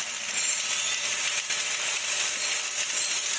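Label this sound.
machinery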